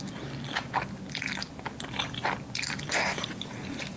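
Close-up eating sounds of spaghetti: noodles sucked into the mouth and chewed, with short wet clicks and smacks.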